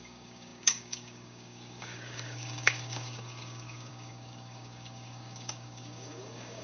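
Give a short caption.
Reef aquarium equipment running: a steady low hum with water trickling, broken by a few sharp clicks.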